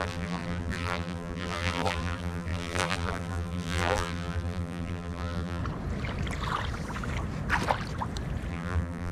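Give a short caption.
Small wavelets of a calm sea lapping and splashing on a sandy shore, in irregular little splashes over a steady low rumble.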